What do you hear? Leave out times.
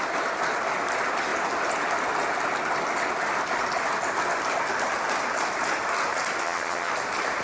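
A roomful of people applauding: dense, many-handed clapping that breaks out suddenly and keeps up at a steady level.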